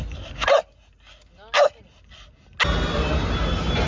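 A dog barks twice, two short loud barks about a second apart. Near the end a steady outdoor background noise takes over.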